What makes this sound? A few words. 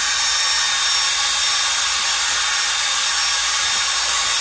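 drill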